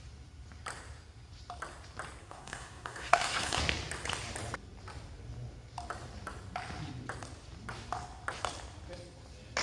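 Table tennis ball clicking off paddles and the table in a rally, a string of short, light, ringing pocks. A couple of louder, noisier sounds come about three and a half and nine and a half seconds in.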